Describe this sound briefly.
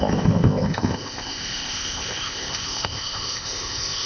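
Scuba diver breathing on a regulator underwater.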